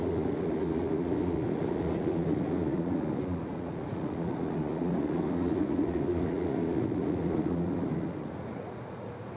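Powerhouse overhead crane running under load as it lowers a hydro-generator rotor: a steady machine noise with a wavering whine. It eases off about eight seconds in.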